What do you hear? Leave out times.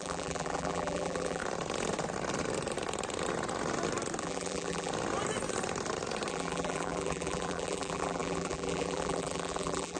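A large fireworks display going off without pause.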